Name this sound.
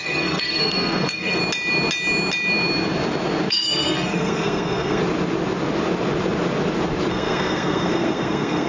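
hammer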